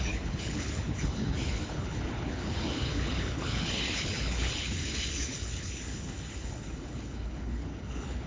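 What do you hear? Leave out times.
Freight train of autorack cars rolling past on a curve, a steady rumble of wheels on rail that grows louder.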